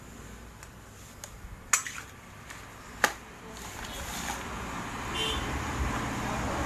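Handling of a mains power cord and its plastic plugs: two sharp plastic clicks a second or so apart, with a few fainter ticks. A low rumble grows louder over the last couple of seconds.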